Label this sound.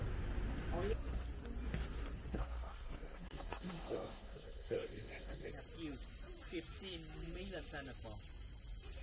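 insects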